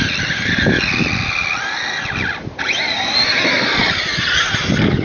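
Traxxas Summit RC truck with a Turnigy 2400KV brushless motor on a 4S LiPo being driven over dirt humps. The motor's high whine rises and falls with the throttle and drops out briefly about halfway through. The tyres crackle over the dirt.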